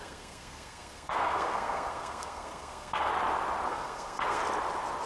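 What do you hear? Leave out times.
Three distant gunshots, each sharp crack trailing off in a long fading echo.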